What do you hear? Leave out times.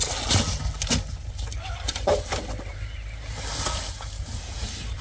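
Concrete blocks and a bowlful of earth being handled: a few scattered knocks and scrapes.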